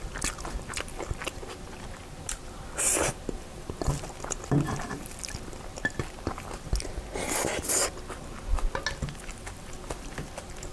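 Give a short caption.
Close-miked eating: wet chewing and mouth clicks from a person eating spicy braised chicken with Chinese glass noodles.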